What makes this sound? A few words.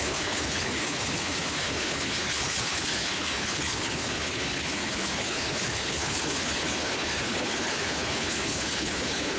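freight train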